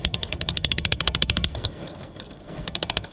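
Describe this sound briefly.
Hammer rapidly striking a screwdriver held against a Ford SportKa's exhaust flexi pipe, metal on metal, to knock the stuck pipe off the downpipe flange.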